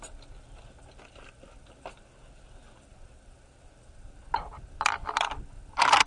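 Low rumble of wind on the microphone, with short scrapes and clicks of the rifle and shooter being handled, most of them in a cluster in the last two and a half seconds.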